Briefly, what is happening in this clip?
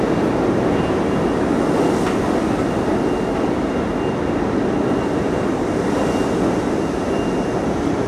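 R32 subway train of stainless-steel cars rolling steadily past along the platform in an underground station, a continuous rumble of wheels on rail that gradually gets quieter.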